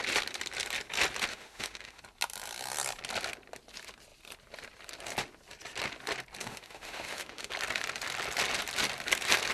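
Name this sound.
plastic bag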